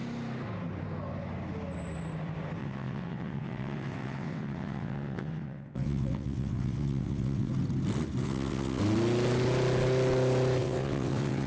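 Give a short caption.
Napier-Bentley's 24-litre Napier Lion W12 aero engine revving up and dropping back as it accelerates. After a break.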